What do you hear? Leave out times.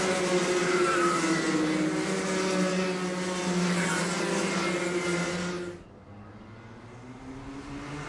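A pack of Rotax 125cc two-stroke kart engines running at racing revs, several engines overlapping with wavering pitches as the karts come down the straight.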